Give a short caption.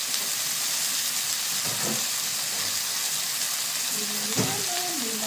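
Vegetables sizzling in an aluminium wok over a gas burner.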